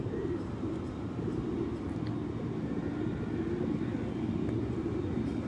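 A flock of feral rock pigeons cooing together, a low, continuous wavering murmur without pauses.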